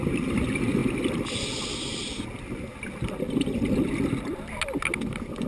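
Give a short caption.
Scuba diver breathing through a regulator underwater.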